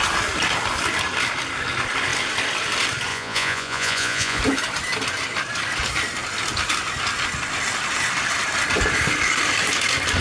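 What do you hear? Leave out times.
Plarail battery-powered toy train, several trains coupled together, running on blue plastic track.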